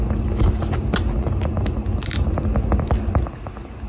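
Small plastic paint pots clicking and tapping on a tabletop as they are set down and their snap-on lids handled. A sharp tap comes about half a second in and a quick cluster of clicks a little after two seconds.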